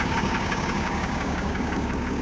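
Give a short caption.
Mercedes-Benz Unimog 416's six-cylinder diesel engine idling steadily.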